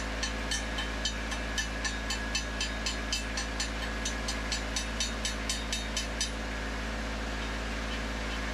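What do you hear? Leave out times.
Lincoln Ranger 300 DLX engine-driven welder running steadily while a 7018 stick electrode is welded at about 80 amps.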